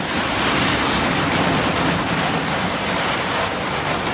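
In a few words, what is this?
rolling door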